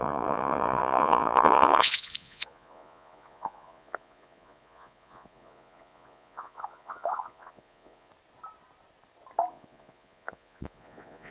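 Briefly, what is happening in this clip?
Water splashing and sloshing as a wader digs with a long-handled sand scoop in shallow lake water, for a long stretch that cuts off suddenly. Afterwards, faint scattered clicks and knocks, muffled as heard from a camera under the water.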